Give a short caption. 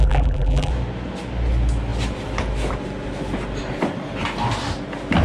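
Scattered clicks, knocks and rubbing of a Yoshimura RS-2 exhaust muffler being handled and lined up on its mounting bracket.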